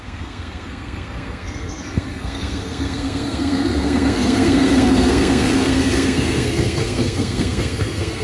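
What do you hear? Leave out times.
Freight train passing close by, hauled by a JR Freight EF65 electric locomotive.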